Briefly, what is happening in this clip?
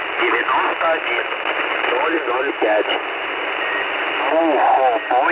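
Russian voice message from the military radio station 'The Squeaky Wheel' (Al'fa-45), received on shortwave: a voice reading out a call sign and number groups, narrow and tinny, under a steady hiss of radio static.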